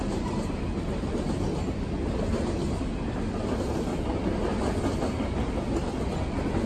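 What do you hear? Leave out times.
Covered grain hopper cars of a long Union Pacific freight train rolling past close by: steel wheels running on the rails in a steady, loud rumble with faint repeated clicking.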